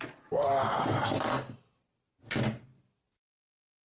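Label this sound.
knocks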